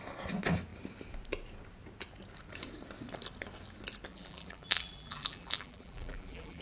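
A man biting into food and chewing close to the microphone, with scattered crisp crunches and mouth clicks. The sharpest click comes about five seconds in.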